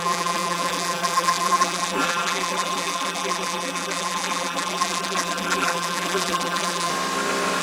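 Coffee machine brewing: a steady whirring hum with a thin, steady whine as coffee streams into a mug.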